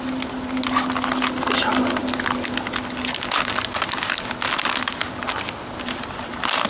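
Plastic vacuum-sealed bacon package crinkling and crackling as it is handled by hand, in runs of sharp crackles, with a louder crackle about six and a half seconds in.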